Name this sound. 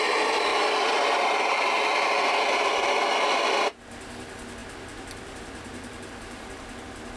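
radio static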